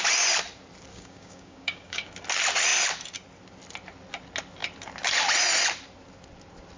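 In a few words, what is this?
impact gun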